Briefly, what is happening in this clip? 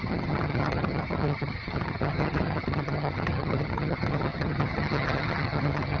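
Steady rush of wind on the microphone and running noise of an express passenger train at speed, heard from its open doorway.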